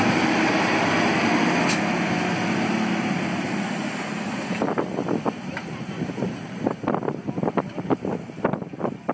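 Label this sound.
tractor engine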